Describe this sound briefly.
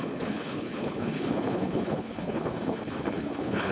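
Engine of a competition off-road 4x4 running, mixed with wind buffeting the microphone.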